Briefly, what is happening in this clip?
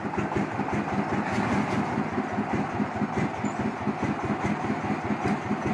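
Horizontal single-cylinder diesel engine of a công nông running with a steady, fast chugging beat, with a few sharp clicks standing out over it.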